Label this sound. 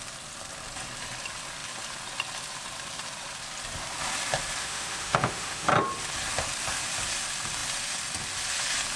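frying food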